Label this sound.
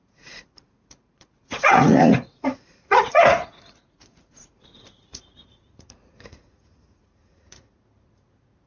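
dog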